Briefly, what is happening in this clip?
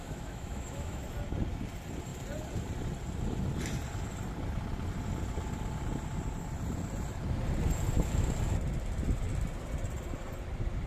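City bus engines running at a bus station, with the low rumble of traffic.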